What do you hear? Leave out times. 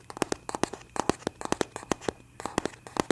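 Fingernails tapping and scratching on the cardboard retail box of a Zoom H1n recorder held close to the microphone.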